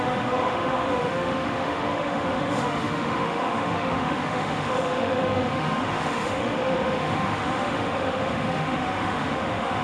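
Workshop machinery running steadily: an electric motor's even hum with a steady whine over a low rumble, unchanging throughout.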